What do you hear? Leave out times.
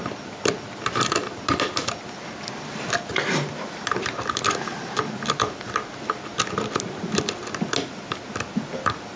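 Steel hook pick probing and lifting the pin stacks of a WILKA six-pin euro cylinder held under tension: sharp little metallic clicks and ticks at irregular intervals, with short quiet gaps between.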